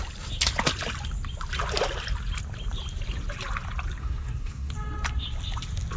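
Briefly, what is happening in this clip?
Muddy pond water splashing and sloshing as a man steps in and wades until he is chest-deep.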